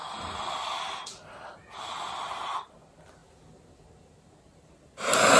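A person blowing twice in long breaths onto wet acrylic pour paint, pushing it across the surface. About four and a half seconds in, a heat gun switches on with a loud steady rush of air and a faint high whine.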